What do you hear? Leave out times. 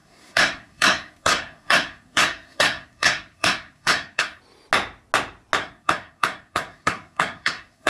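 Blacksmith's hand hammer striking a red-hot steel bar on the anvil.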